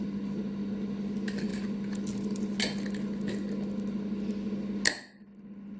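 A few light clicks and taps as a spoon and a clip-top glass jar are handled on a table, over a steady low hum. The sound cuts off abruptly a little after five seconds in.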